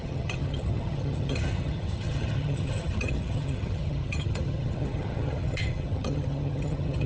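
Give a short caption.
Steel spanner clinking against the hydraulic fittings and pipework of a tipper truck's pump as a fitting is worked on.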